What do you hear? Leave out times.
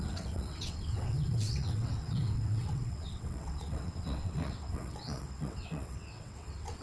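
Small birds chirping.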